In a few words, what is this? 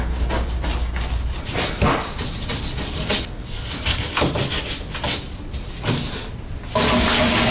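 scrubbing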